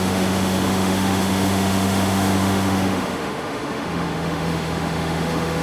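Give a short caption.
Induction cooktop humming steadily from its cooling fan and coil, with faint frying from the pan.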